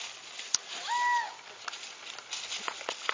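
A walking horse's hooves on dry ground make scattered soft clicks. About halfway through, a short, high, held voice sound rises above them and is the loudest thing.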